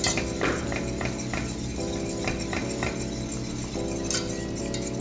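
Wire whisk stirring a thickening béchamel in a stainless steel pot: quick, irregular clicks and scrapes of metal wires against the pot over a steady low hum.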